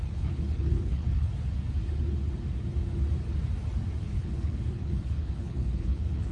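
Steady low rumble of a boat underway, its engine and hull heard from inside the cabin, with a faint hum that comes and goes.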